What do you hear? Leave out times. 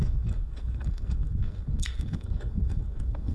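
Close-miked chewing of a mouthful of BBQ pork and pineapple from a skewer.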